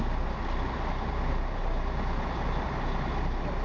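Tour coach's engine idling, a loud steady rumble heard at its open front door.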